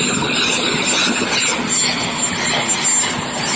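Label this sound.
jet engine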